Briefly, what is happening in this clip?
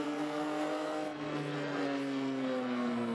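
BMW E30 race car's straight-six engine at racing revs, heard from inside the cabin. It climbs in pitch under throttle and drops back sharply at each gear change or braking zone, several times over.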